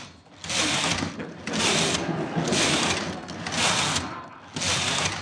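Carriage of a 1970s Brother domestic knitting machine being pushed back and forth across the needle bed. It makes a rasping mechanical clatter on each pass, about six passes at roughly one a second.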